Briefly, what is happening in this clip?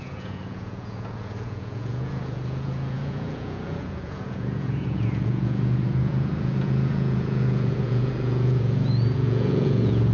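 Honeybees buzzing at a wooden hive entrance.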